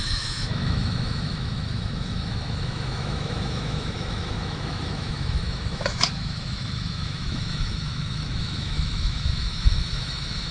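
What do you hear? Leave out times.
A pot of fish broth cooking over the heat.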